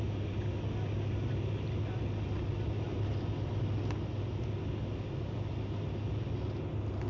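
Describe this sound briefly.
Cabin noise of a Fokker airliner on landing approach: a steady engine and airflow drone with a strong low hum.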